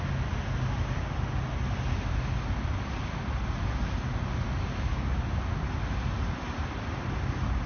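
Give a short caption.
Sightseeing cruise ship Santa Maria under way: a steady low engine rumble with an even hiss of wind and water against the hull.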